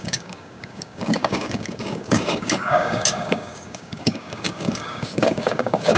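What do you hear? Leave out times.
A knife scoring and cutting around a coaxial cable, pressed hard to get through the inner sheath down to the centre copper conductor. Scattered scrapes and handling noise.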